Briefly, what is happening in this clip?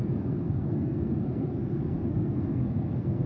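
Airliner cabin noise at cruising altitude, heard inside the cabin: the steady, even low drone of the jet engines and the airflow past the fuselage, unchanging throughout.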